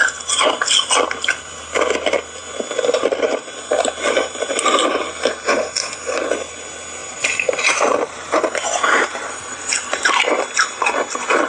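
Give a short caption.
Close-up biting and chewing of ice bars coated in matcha powder: a dense run of sharp, crackly crunches as the ice breaks between the teeth.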